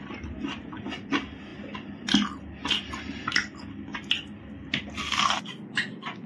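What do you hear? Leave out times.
A person chewing and biting a mouthful of egg omelette close to a clip-on microphone: irregular wet mouth clicks and smacks, some sharper than others.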